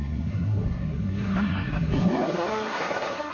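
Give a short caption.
Supercar engine.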